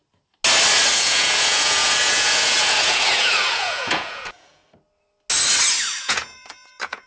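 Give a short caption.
A table saw runs and rips a wooden board, with a steady low motor hum under the cutting noise.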